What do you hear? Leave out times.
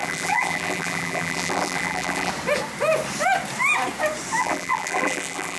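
Newborn German Shepherd puppies squeaking and whimpering at the mother's teats.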